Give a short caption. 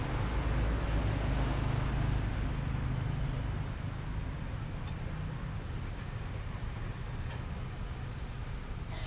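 Road traffic going by.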